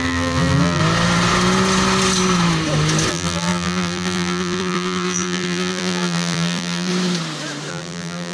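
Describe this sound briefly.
Can-Am Maverick X3 side-by-side's engine revving hard as it runs through lake surf, over a rush of water spray.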